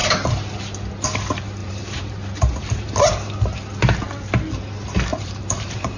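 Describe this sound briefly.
Raw chicken pieces squelching wetly as a gloved hand rubs marinade into them in a stainless steel bowl, with irregular short taps and slaps against the bowl.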